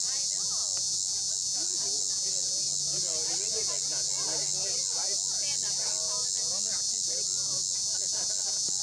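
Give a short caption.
A steady, high-pitched chorus of insects that runs without a break.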